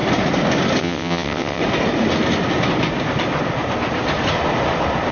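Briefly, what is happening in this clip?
Steam-hauled train passing close, its wheels clattering over the rail joints in quick repeated clicks.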